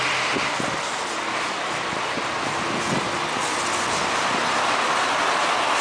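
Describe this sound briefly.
Street traffic ambience.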